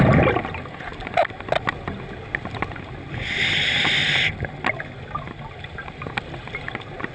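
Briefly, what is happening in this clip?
A scuba diver breathing through a regulator underwater.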